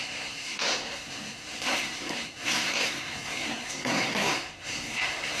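Black plastic wrapping rustling and crackling as it is pulled off a cardboard box, in a few sharp rustles, the loudest about four seconds in.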